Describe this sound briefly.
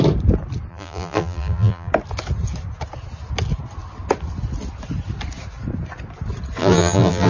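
Cardboard box being cut open and its flaps pulled back, with rustling plastic and bubble wrap and scattered clicks of small parts throughout.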